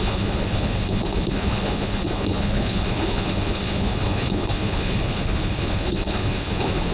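Computer mouse clicking: quick double and triple clicks every second or two while a paint program is opened, over a faint steady electrical hum.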